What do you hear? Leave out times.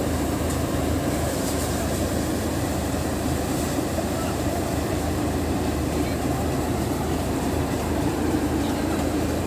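Tractor-driven rice threshing machine running steadily while threshing paddy, a continuous loud mechanical drone with a low hum.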